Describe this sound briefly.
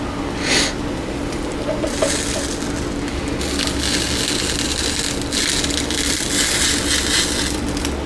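Pancake batter sizzling softly on a hot electric skillet while a spatula is worked under the pancakes.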